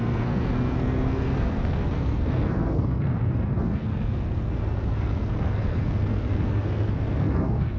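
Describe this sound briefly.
Heavy wind noise buffeting the GoPro's microphone on a moving sport motorcycle, with the engine running steadily underneath.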